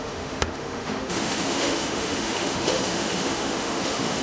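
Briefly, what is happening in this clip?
Kitchen pot-and-tray sounds.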